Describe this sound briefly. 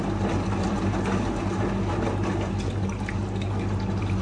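AEG Lavamat 76850 front-loading washing machine filling: a stream of water pours into the turning drum and onto the tumbling wet laundry, with a steady low hum underneath.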